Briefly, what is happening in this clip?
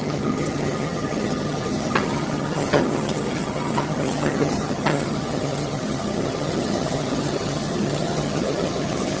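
Chicken fry cooking in a wide pan over a high gas flame: a steady sizzle and hiss of steam, with a steel ladle knocking and scraping against the pan now and then.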